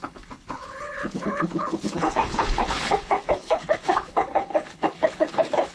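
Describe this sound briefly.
Flock of chickens clucking as they feed on a pile of fresh greens.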